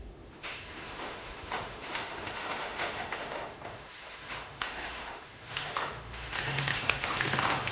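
Dried medicinal herbs and roots rustling and crackling on paper as they are sorted by hand, with irregular small taps and clicks.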